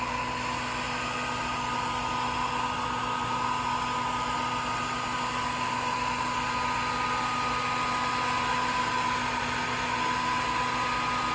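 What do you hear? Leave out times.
Swiitol 18-watt diode laser engraver running a job.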